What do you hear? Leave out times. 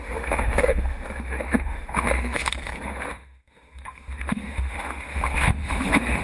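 Whitewater rushing and splashing over a surfboard-mounted camera as the board rides a small breaking wave.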